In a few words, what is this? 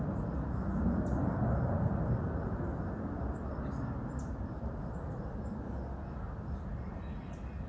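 wind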